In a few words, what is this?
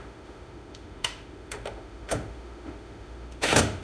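ratchet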